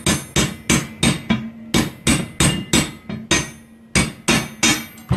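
Hammer blows on a steel punch held against a Hi-Lift jack's climbing mechanism: about eighteen sharp, ringing metal-on-metal strikes at roughly three a second, with two brief pauses. The punch is driving out a pin to take the jack apart.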